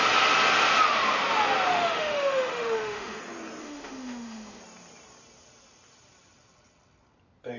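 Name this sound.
leaf blower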